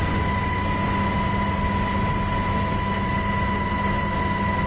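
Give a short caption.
Helicopter turbine and rotor noise heard from inside the cabin: a loud, steady rushing noise with a high whine held on one pitch.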